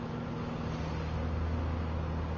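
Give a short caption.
Diesel engine of a demolition excavator running steadily as a low drone, with a few faint knocks now and then.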